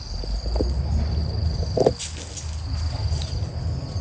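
An insect trilling steadily on one high pitch, over a low rumble, with one short sharp tap about two seconds in.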